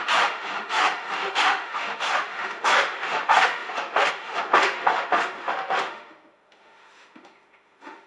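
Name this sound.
hand plane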